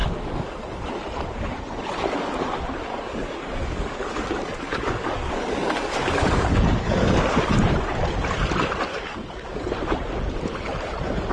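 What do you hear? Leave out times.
Wind gusting across the microphone with small waves lapping at the reservoir shore: a steady rushing noise that swells and dips, with no engine or voice.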